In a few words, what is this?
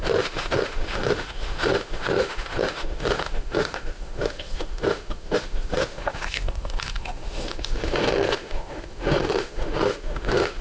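chewing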